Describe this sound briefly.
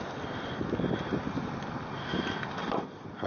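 Plastic sheeting, paper and cardboard crinkling and rustling as a gloved hand digs through dumpster trash.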